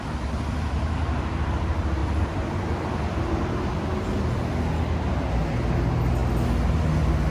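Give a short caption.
City road traffic: cars and buses running along a wide, busy road in a steady wash of noise.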